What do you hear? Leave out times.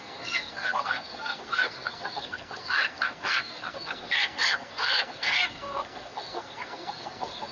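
Domestic chickens clucking and squawking, many short calls overlapping throughout.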